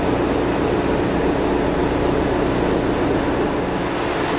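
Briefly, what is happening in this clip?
Steady machinery noise in a ship's engine room, with several constant hums.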